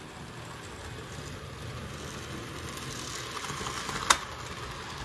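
HO scale Union Pacific Big Boy model steam locomotive running through track switches: a steady low motor hum and wheel-on-rail noise that grows slowly louder, with one sharp click about four seconds in.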